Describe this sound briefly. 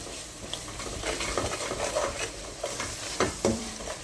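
Onion and spice masala sizzling in oil in a steel pot while a metal spoon stirs and scrapes it, with frequent irregular clicks of the spoon against the pot. The masala is being fried (bhunna) with ground spices and garlic-ginger paste.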